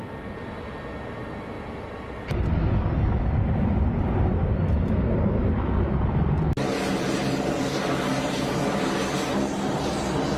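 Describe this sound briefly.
KC-10 Extender's three turbofan engines running at takeoff power as the tanker rolls down the runway and lifts off, a steady jet roar with a whining tone.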